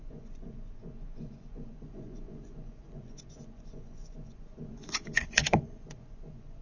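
Micro fixed-blade knife being drawn out of its kydex sheath: a quick run of sharp clicks and scrapes about five seconds in, after a few faint handling clicks.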